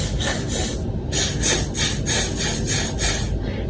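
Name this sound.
breathing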